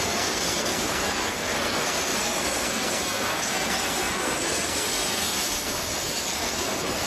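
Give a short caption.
Long freight train of tank-container and open gondola wagons rolling past.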